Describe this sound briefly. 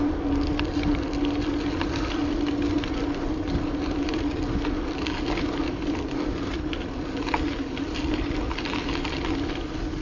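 Riding noise of a bicycle rolling along a path: a steady low hum over an uneven rumble, with a few small knocks and clicks.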